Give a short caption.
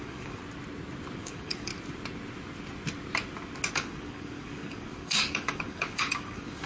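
Irregular clicks and knocks of plastic printer parts being handled: rollers of an HP LaserJet 5L/6L paper pickup assembly slid along their metal shaft and fitted into the plastic frame. A few clicks stand out sharper than the rest.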